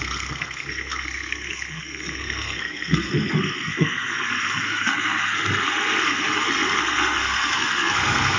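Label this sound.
tractor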